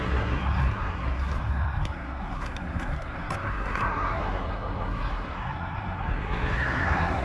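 Outdoor background of distant road traffic: a steady low rumble that swells a little about six and a half seconds in.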